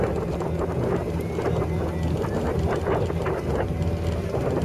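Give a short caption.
A motor running steadily, with frequent short knocks and rattles over its low hum.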